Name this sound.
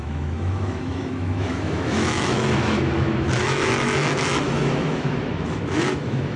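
monster truck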